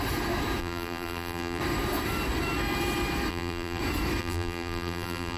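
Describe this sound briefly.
Train running on the rails: a steady low rumble with brief faint high tones now and then.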